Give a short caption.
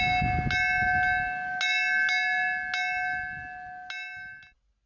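A single small chapel bell in an open bell gable, rung by hand with a rope.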